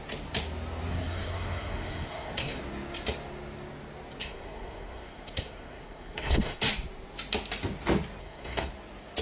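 A carrion crow moving on a wooden floor around a clear plastic tray: scattered sharp clicks and taps from its feet and beak, with a louder cluster of knocks about six and a half seconds in.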